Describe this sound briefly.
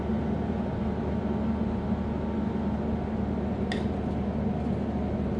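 Steady mechanical hum, like a fan or kitchen appliance running.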